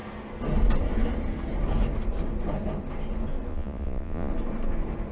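Cat 395 hydraulic excavator digging its bucket into a pile of broken rock. About a second in, a sudden loud rumble of rocks scraping and shifting against the bucket, with scattered cracks, over the C18 diesel engine running under load.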